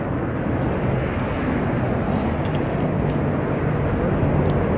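Steady low rumble of vehicle noise with a faint hum, unchanging throughout.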